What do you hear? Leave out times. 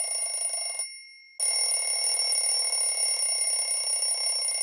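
Alarm clock bell ringing continuously.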